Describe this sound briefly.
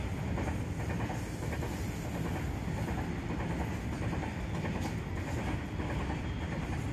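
Freight train of BTPN oil tank wagons running past at speed, the wheels clattering steadily over the rail joints.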